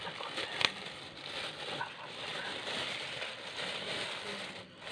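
Thin plastic bags crinkling and rustling as hands handle them, with one sharp click about half a second in.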